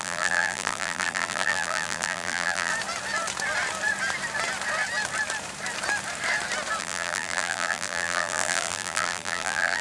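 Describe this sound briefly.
A large flock of geese honking continuously overhead, many birds calling at once in a dense, overlapping chorus of short honks.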